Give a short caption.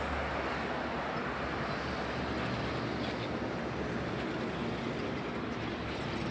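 Heavy diesel trucks and a bus driving past one after another: a steady wash of engine and tyre noise.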